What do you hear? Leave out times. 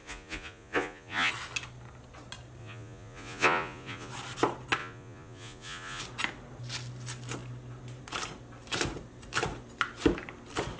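Chef's knife chopping garlic, jalapeño and onion on a plastic cutting board.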